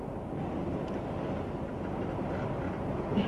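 Steady road and engine noise of a car driving at motorway speed, an even low rumble with no breaks.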